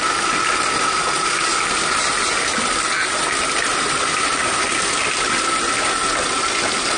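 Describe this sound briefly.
Bathtub tap running, a steady rushing hiss with a thin, steady high whine in the plumbing.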